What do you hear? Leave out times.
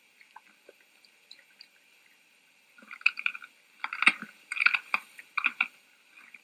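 Red deer chewing and crunching their feed.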